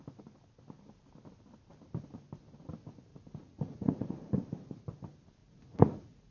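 Distant firework shells bursting as scattered dull pops and thuds, with a denser cluster about three and a half to four seconds in and one louder bang near the end.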